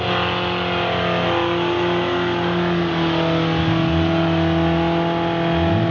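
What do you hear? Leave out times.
A car engine held at high revs with tyres squealing, as in a burnout. The revs dip and climb back a few times.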